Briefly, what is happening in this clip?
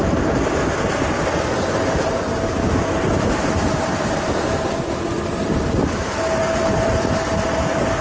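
Liugong motor grader's diesel engine running steadily as it spreads gravel, with a faint steady whine that comes and goes.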